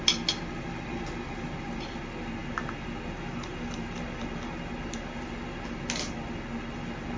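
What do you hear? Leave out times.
Dishes and cutlery clinking a few times, sharp single clinks at intervals, over a steady background hum at a dining table.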